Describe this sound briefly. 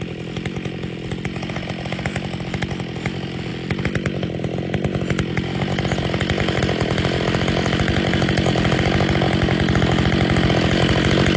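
Two-stroke chainsaw cutting into the base of a standing tree.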